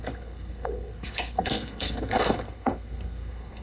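A cluster of light clicks and knocks, starting about a second in and lasting under two seconds: plastic bottles and a plastic shaker cup being shifted and set into a plastic bin.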